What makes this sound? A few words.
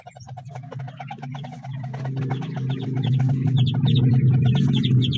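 chicken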